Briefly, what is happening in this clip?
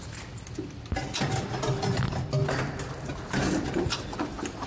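Rustling and scraping of a phone microphone being handled and rubbed against a jacket, with irregular clicks and knocks throughout.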